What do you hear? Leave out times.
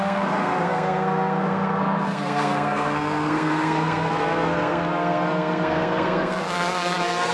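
Several historic single-seater racing cars driving past one after another, their engines overlapping. Each engine climbs in pitch and drops back repeatedly as the car accelerates and shifts up through the gears.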